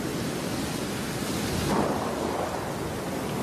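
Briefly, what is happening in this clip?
Thunderstorm: steady rain that grows louder.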